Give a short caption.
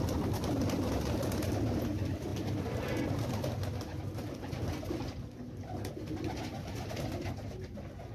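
A flock of domestic pigeons cooing.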